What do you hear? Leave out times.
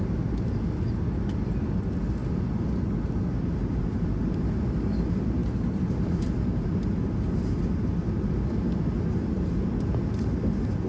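Steady cabin noise of a Boeing 757-200 on final approach, heard inside the cabin behind the wing: an even, low rumble of the engines and airflow with flaps extended.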